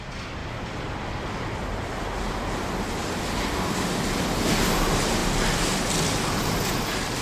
Die Wuppertaler Schwebebahn (offizieller Name Einschienige Hängebahn System Eugen Langen) ist ein um 1900 von MAN konstruiertes und erbautes, 1901 freigegebenes und bis heute in Betrieb stehendes Nahverkehrssystem im Stadtbereich von Wuppertal. Das System war ursprünglich auch für viele andere Städte geplant, so existierten beispielsweise Pläne für Schwebebahnen in Hamburg, Berlin, London und den deutschen Kolonialgebieten.